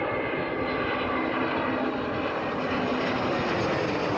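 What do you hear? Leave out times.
Airbus A320 jet airliner on approach with its gear down, the engine noise building steadily as it comes in and passes overhead, with a high whine on top.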